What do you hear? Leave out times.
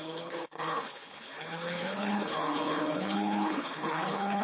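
A herd of beef cattle mooing continuously, many calls overlapping one after another.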